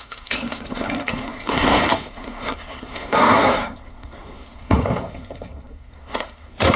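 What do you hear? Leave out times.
Handling noises of a man coming in a door with a paper grocery bag: bag rustling, the door opening and shutting, and several knocks.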